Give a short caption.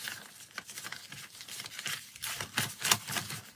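Paper one-dollar bills being counted by hand, each note flicked over with a soft papery snap, in a long irregular run.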